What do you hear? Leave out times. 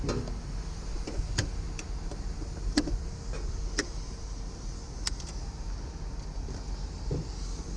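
Scrap metal being handled: scattered sharp clinks and knocks, a dozen or more at uneven intervals, over a steady low rumble and hum.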